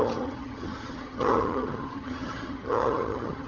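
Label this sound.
breathing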